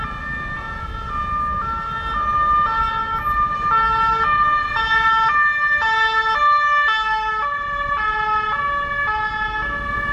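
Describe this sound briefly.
Two-tone emergency-vehicle siren, the high-low alternating siren used by French emergency vehicles.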